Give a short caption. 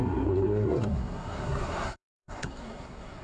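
150 hp bass-boat outboard engine under hard throttle.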